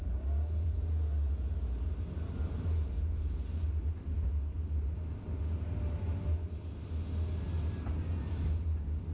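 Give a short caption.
Komatsu PC200 excavator's diesel engine running steadily with a heavy low rumble, heard from inside the cab, while the hydraulics swing and move the bucket; a faint whine comes and goes.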